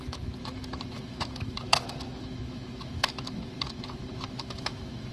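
Scattered small, irregular clicks and ticks of a Phillips screwdriver turning a screw into a printer's plastic printhead carriage, over a steady low hum.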